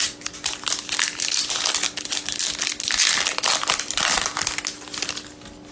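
Foil trading-card pack wrappers crinkling and crackling in the hands as the packs are opened. The rustling thins out about four and a half seconds in.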